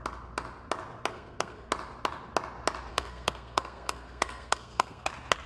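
One person clapping hands in a slow, steady rhythm, about three claps a second.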